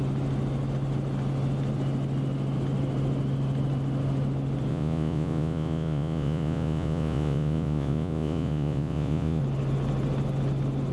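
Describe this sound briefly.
Helicopter in cruising flight heard from inside the cabin: a loud, steady rotor and engine drone with a strong low hum that does not change.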